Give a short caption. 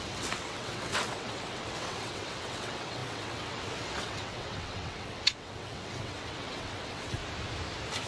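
Outdoor garden ambience.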